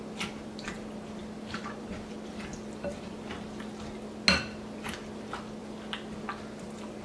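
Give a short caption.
A wooden spoon stirring food in a glass mixing bowl: scattered scrapes and knocks against the glass.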